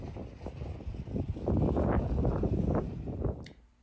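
Outdoor wind noise buffeting the microphone, a gusting low rumble that swells in the middle and cuts off abruptly just before the end.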